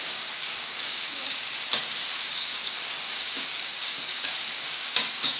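Minced pork and garlic sizzling steadily in hot oil in a wok, stirred with a metal spatula that clacks against the wok once about one and a half seconds in and twice near the end.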